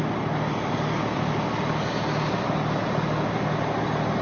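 A crane's diesel engine running steadily, with a low throb about twice a second.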